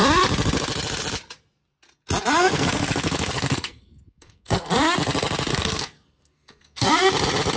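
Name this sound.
impact wrench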